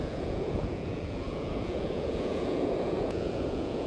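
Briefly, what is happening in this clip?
Surf breaking and washing up the beach in a steady rush, with wind buffeting the microphone.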